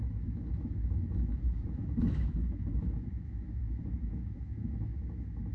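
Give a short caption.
Steady low rumble of a moving vehicle.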